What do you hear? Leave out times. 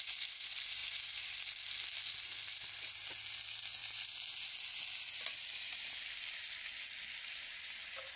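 Beef steak and garlic cloves sizzling on a ridged grill pan over a wood fire: a steady frying hiss with a few sharp pops.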